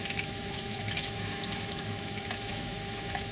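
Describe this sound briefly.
A person biting off a piece of food and chewing it, faint wet clicks and crunches close up.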